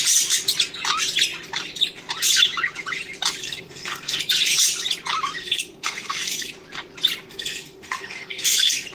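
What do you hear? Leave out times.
Budgerigar chattering: a continuous run of short, sharp chirps and squawks, some much louder than others.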